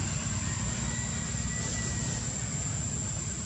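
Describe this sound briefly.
Steady low rumble with a thin, constant high whine above it.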